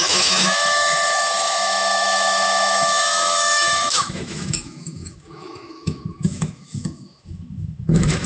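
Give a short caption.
A Dremel rotary tool runs at a steady high whine while grinding metal on a Swiss Army knife.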